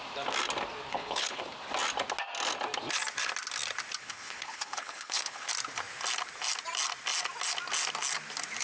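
Ratchet driving a T30 Torx bit socket, clicking in quick runs as it removes the screws holding the mass airflow sensor.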